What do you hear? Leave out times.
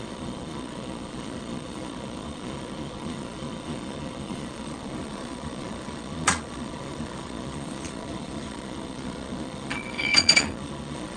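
Steady low machine hum throughout.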